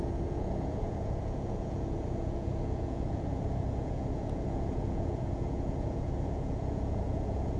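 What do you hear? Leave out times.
Steady rumble of a truck's engine and tyres at highway cruising speed, heard from inside the cab, with a faint steady hum over it.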